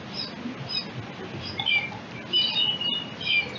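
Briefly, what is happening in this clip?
Small birds chirping in many quick, short calls throughout, some sliding down in pitch, with the splashing of a young eastern bluebird bathing in a bird bath.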